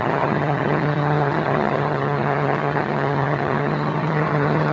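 Several demolition derby cars' engines running hard at high revs, with one engine holding a steady high rev from about one and a half seconds in until near the end.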